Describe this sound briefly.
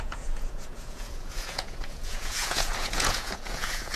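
Paper rustling and crinkling as sheets of printed paper and a paper envelope are handled, unfolded and folded flat.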